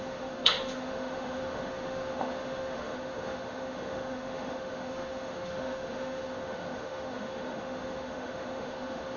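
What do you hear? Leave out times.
Steady electrical hum with a constant tone, with a few faint clicks.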